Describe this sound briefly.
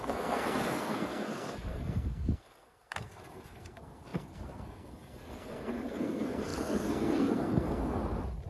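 Wind rushing over the microphone while skiing fast, with skis hissing and scraping over packed, groomed snow.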